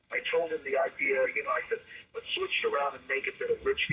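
Speech only: a man talking in a continuous stretch with brief pauses.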